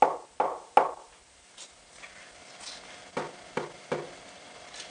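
Light knocks on a granite slab's cut-out disc as it is pressed and tapped by hand: three in the first second, three more about three and a half seconds in, and one near the end.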